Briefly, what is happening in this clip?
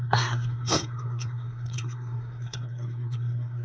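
Close-miked chewing of mussels and rice, with wet mouth smacks and small scattered clicks.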